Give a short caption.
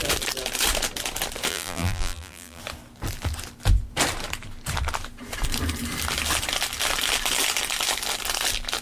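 Wrappers of 2020 Mosaic football trading-card packs crinkling and tearing as they are handled and ripped open, in irregular crackles and rustles with occasional sharper clicks.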